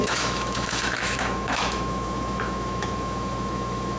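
Several quick plastic clicks and crackles over the first two seconds as a roll of red-liner tacky tape is taken from its clear plastic case. After that only a faint steady high tone remains.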